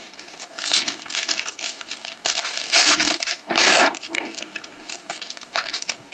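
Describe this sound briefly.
Foil trading-card pack wrappers crinkling and tearing open, in two spells of crackly rustling.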